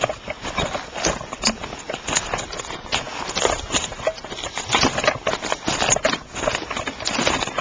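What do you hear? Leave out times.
Footsteps crunching irregularly on a forest floor of twigs, needles and patchy snow as people walk, with knocks from the handheld camera.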